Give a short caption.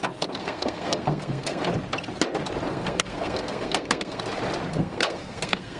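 Rain pelting a car's windscreen and roof from a supercell thunderstorm.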